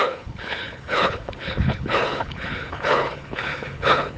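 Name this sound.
breathing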